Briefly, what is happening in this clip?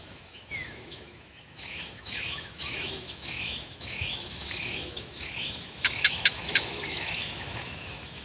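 Swamp ambience: wild birds chirping and calling in short repeated phrases over a steady high insect buzz.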